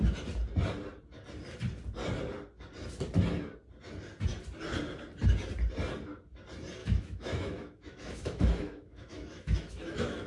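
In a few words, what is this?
panting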